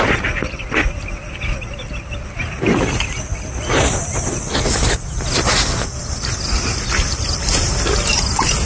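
Mostly quiet, with a few faint, scattered rustles and light clicks as a mesh landing net and the snakehead fish in it are handled.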